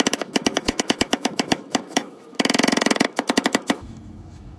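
Chef's knife rapidly slicing an onion thin on a wooden cutting board, the blade tapping the board about ten times a second. A brief pause comes about two seconds in, and the chopping stops about four seconds in.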